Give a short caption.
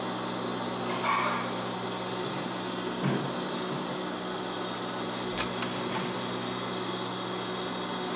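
Steady hum of an industrial overlock sewing machine's motor running idle, not stitching. A few short sharp clicks and brief faint pitched calls come and go over the hum.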